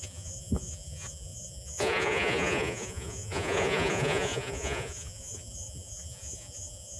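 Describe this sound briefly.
Night insects chirping steadily, with scattered knocks and clicks.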